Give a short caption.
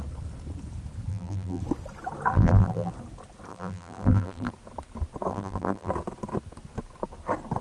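Underwater noise of a breath-hold spearfisher on the move: water rushing and knocking against the camera housing.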